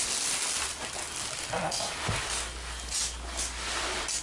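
Rustling and light plastic knocks of a toy dart blaster being handled and readied on a carpet, over a steady hiss.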